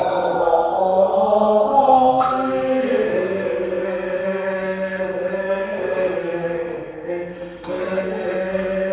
Ackerstraße, Berlin - Beginning of the mass in Buddhist temple Fo-guang-shan.
[I used an MD recorder with binaural microphones Soundman OKM II AVPOP A3]